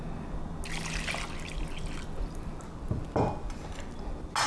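Water being poured into a pan of rice and vegetables, an uneven splashing trickle, with a few short knocks, two of them near the end. This is the 1:2 rice-to-water addition for vegetable pulao.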